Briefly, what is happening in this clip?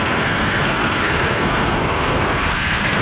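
Wind buffeting the camera microphone while kite foiling.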